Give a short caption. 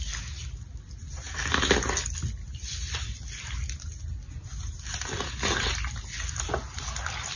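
Soaked oven-baked floral foam being crushed and squeezed by hand in a bowl of liquid: irregular wet crunching and squelching.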